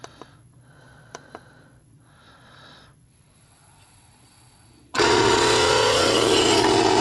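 A few faint clicks, then a JF EGWO jump pack's built-in tyre inflator starts abruptly about five seconds in and runs steadily, pumping up a low backhoe front tyre.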